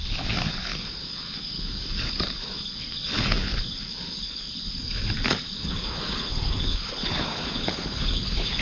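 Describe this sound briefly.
Steady high-pitched drone of a forest insect chorus, with scattered rustles and knocks close by from someone moving and picking through the ground cover.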